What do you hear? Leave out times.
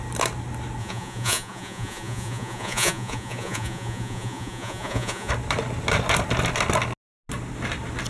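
Scattered sharp plastic clicks and taps from a Dickie Toys City Liner toy tram being handled and pressed, over a faint steady hum.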